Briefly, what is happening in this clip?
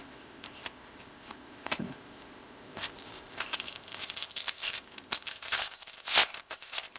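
Foil trading-card pack wrapper crinkling and tearing, with a few clicks of cards being handled.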